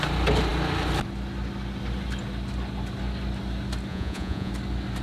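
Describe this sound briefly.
An engine running steadily with an even low pulsing.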